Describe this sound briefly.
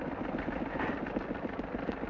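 Old open touring cars driving in a line, their engines chugging and rattling.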